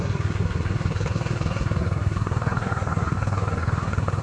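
Tractor diesel engine running steadily, a constant low, rapid throb heard up close from riders on the tractor.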